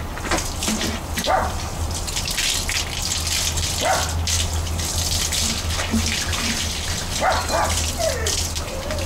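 Water from a garden hose spraying and splattering over a dog's coat and wet concrete, a steady hiss. A few brief faint vocal sounds break through, one a short falling glide near the end.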